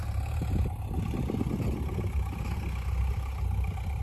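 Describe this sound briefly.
Diesel engines of Dongfeng mini tractors running steadily while working a field, a continuous deep engine drone.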